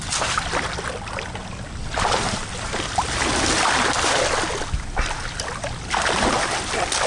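Shallow floodwater sloshing and splashing as someone wades through it, in surges of a second or two, over a low rumble.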